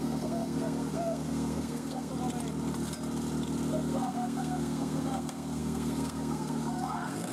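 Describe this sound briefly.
Portable fire pump's small petrol engine running steadily.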